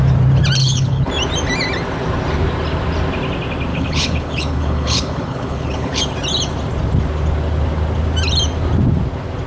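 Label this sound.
lorikeet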